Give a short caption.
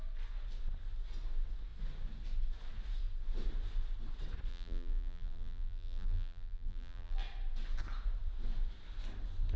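Footsteps on a debris-strewn floor: irregular steps, scuffs and crunches. Under them runs a steady low rumble from a handheld camera being carried.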